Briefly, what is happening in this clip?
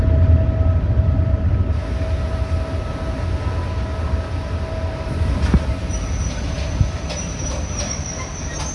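Tarpaulin-covered freight wagons rolling past on a curve: a steady low rumble of wheels on rail, with thin wheel squeals coming and going.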